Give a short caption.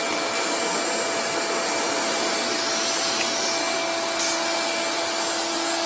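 Wet/dry vacuum running steadily with its hose held in a floor drain, sucking at the drain.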